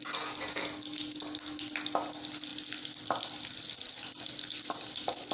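Mustard and cumin seeds with dried red chillies sizzling in hot oil in a kadai, the mustard seeds crackling with many sharp pops, while a wooden spatula stirs them. The popping is the sign that the tempering is done.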